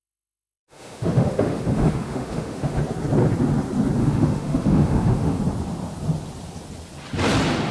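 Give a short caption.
Thunderstorm.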